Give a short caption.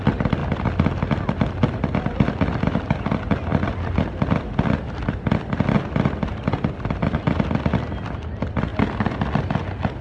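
Fireworks display going off: a dense, continuous crackling and popping of many small bursts.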